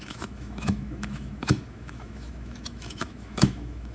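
A stack of hockey trading cards being flipped through by hand, each card slid across the one behind it with a short papery snap. There are about half a dozen snaps, and the sharpest comes about three and a half seconds in.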